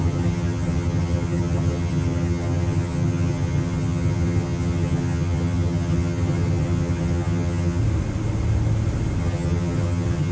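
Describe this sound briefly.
Boeing 777-200ER's GE90 turbofan engines running at taxi power, heard from inside the cabin as a steady low drone with a faint steady whine above it.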